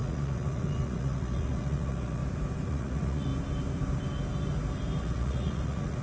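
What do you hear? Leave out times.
IFB Senator Aqua SX 8 kg front-loading washing machine running through its rinse: a steady drum and motor hum, with not much vibration.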